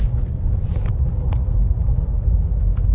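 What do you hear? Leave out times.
A low, steady rumble with a faint steady tone over it and scattered soft clicks.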